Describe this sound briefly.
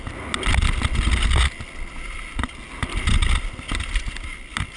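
Downhill mountain bike ridden fast down a dirt and leaf-covered forest trail: tyres on the ground, with frequent rattles and knocks from the bike over bumps. Wind buffets the microphone in gusty low rumbles.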